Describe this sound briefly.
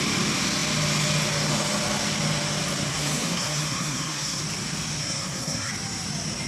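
A steady low hum under faint background noise, slowly fading a little.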